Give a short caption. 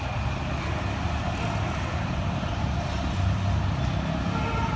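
Outdoor ambience with a steady rumble of road traffic.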